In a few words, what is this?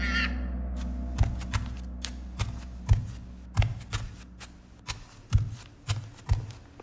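footsteps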